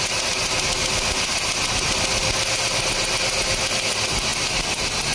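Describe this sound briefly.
2009 Hyundai Accent's 1.6 L four-cylinder engine idling steadily, with a fast, even ticking through it. The engine is misfiring on cylinder 1 because of a cracked, tracked ignition coil boot.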